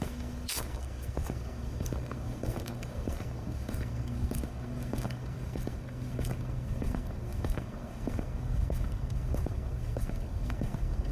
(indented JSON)
{
  "title": "Tårngade, Struer, Denmark - Dry leaves on Tårngade, Struer (left side of street) 2 of 2",
  "date": "2022-09-29 15:33:00",
  "description": "Start: Ringgade/Tårngade\nEnd: Tårngade/Danmarksgade",
  "latitude": "56.49",
  "longitude": "8.60",
  "altitude": "22",
  "timezone": "Europe/Copenhagen"
}